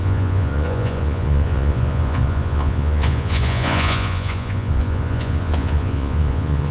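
Cordless drill-driver run briefly, about three and a half seconds in, while removing screws from a car's front end, with scattered clicks of parts and plastic trim. A steady low hum runs underneath throughout.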